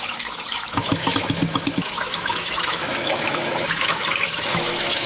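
Cloudy, starchy rinse water pouring in a steady splashing stream from a tilted pot into a stainless steel sink, with the rice held back by hand as it is drained. The pour turns choppier for about a second, starting a second in.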